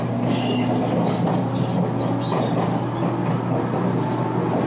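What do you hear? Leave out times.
Inside a JR Kyushu 811 series motor car with thyristor phase-control equipment, running on the line.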